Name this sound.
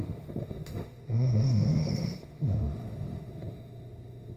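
snoring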